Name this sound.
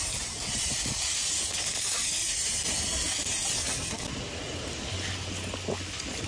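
pouring sugar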